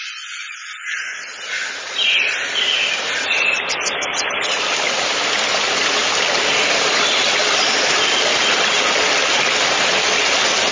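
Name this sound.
river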